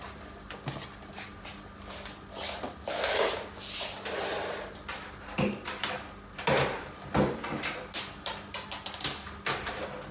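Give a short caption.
Objects being handled and set down while a room is tidied: scattered knocks, clatters and rustling.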